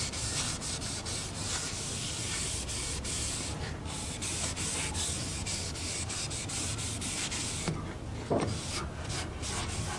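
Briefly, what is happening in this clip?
Folded paper towel rubbed back and forth along the bare rosewood body of a spirit level, wiping on a wet finish: a steady scratchy rubbing hiss that stops and restarts several times as the hand shifts. A few light knocks come through.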